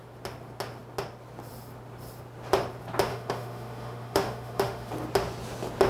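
Chalk knocking and scraping on a chalkboard as words are written by hand: a string of sharp taps, roughly one every half second, over a steady low hum.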